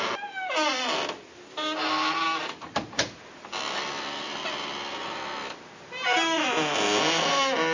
Delpinova ulica, Nova Gorica - door